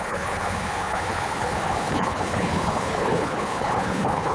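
A CrossCountry Voyager diesel multiple unit approaching at speed and passing close by without stopping. The rush of its wheels and engines grows steadily louder.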